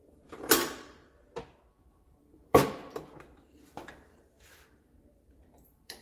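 Sharp clanks and rattles of the tractor engine and its hoist chain being handled as the engine hangs over the frame: two loud clanks about a second and two and a half seconds in, each ringing briefly, with a few lighter clicks between them.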